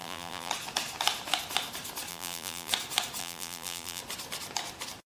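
Paper origami flapping bird worked by hand, its folded wings and body rustling and crinkling, with irregular sharp crackles. It cuts off suddenly about five seconds in.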